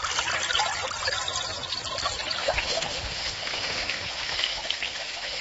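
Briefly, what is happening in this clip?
Shallow creek flowing and trickling, a faint steady babble of water.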